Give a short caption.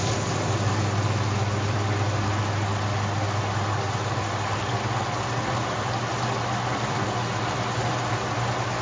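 Submersible 1/4 HP utility pump running with a steady hum, forcing water through the pen-tube nozzles of a homemade PVC bottle-washer manifold so that it sprays against the inside of a plastic tote.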